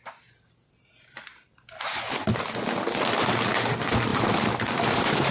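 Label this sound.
paper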